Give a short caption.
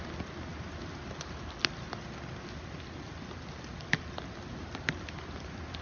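Sparse drops falling and ticking on dry fallen leaves: about six sharp, scattered ticks over a faint steady hiss.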